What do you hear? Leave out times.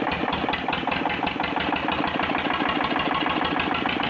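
1963 Marna M2 two-cylinder marine diesel engine running steadily at idle, with a quick, even knock of its firing strokes.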